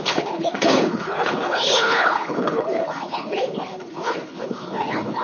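Background chatter of young children talking and playing, several voices overlapping, with two sharp knocks within the first second.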